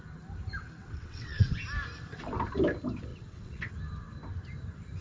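Birds calling: scattered short chirps and a lower, harsher call about two and a half seconds in. A single sharp knock sounds just under one and a half seconds in, the loudest moment.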